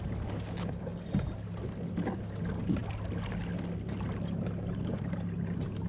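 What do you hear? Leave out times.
Pedal-drive kayak under way on the water: a steady low hum over the wash of water.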